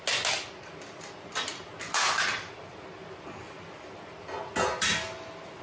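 A few sharp metallic clanks and knocks come in three clusters, the loudest a little after one and a half seconds in with a brief ring. They come from a metal straight edge and level being handled and set down against the car's bodywork and frame.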